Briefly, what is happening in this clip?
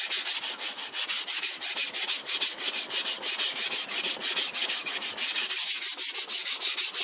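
Tosa-style multipurpose kitchen knife being sharpened on a wet whetstone.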